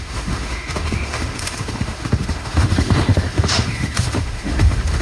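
Horse hooves thudding on a sand arena floor as the horse trots and canters, the hoofbeats growing louder about halfway through. A short sharp hiss, like a snort, comes near the end.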